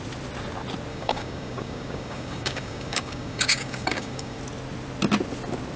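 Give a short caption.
Handling noise from reworking wires and tape on a TV's sheet-metal chassis: scattered sharp clicks, taps and short rustles at irregular intervals.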